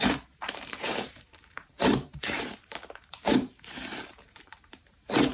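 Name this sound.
slime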